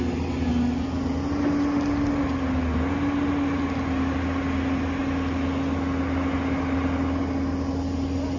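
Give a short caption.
JCB tracked excavator's diesel engine running steadily while the bucket digs into the earth pile; its note dips briefly several times.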